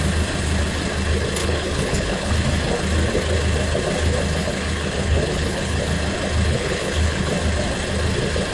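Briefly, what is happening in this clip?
A fishing boat's engine running steadily under a constant rushing noise, with a few light knocks and clatters from handling on deck.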